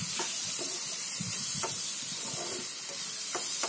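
Chopped onions with ginger-garlic-chilli paste and spices sizzling in hot oil in a kadai while a spatula stirs them, scraping and knocking against the pan a few times.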